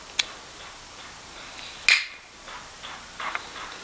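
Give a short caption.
Stone arrowhead being pressure-flaked with an antler tine.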